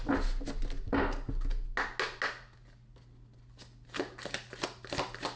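A deck of oracle cards being shuffled and handled, a run of quick flicks and taps, with a short pause about two and a half seconds in before the flicking starts again.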